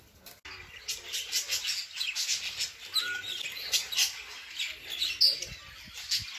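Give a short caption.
A flock of budgerigars chattering.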